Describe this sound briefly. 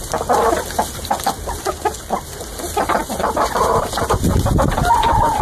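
Mixed flock of Rhode Island Red, Ameraucana and Jersey Giant chickens clucking and calling.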